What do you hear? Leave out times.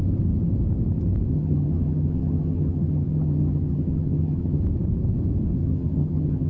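Airliner accelerating down the runway on its takeoff roll, heard from inside the passenger cabin: the engines and the wheels on the runway make a loud, steady low rumble.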